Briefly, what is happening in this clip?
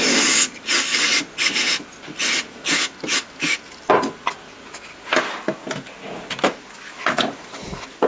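Bench work on a small cordless driver's motor parts.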